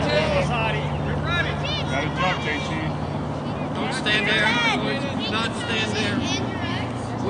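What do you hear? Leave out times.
Youth soccer game sideline: scattered shouts and calls from players and spectators across the field, with a steady low hum underneath that shifts in pitch a few times.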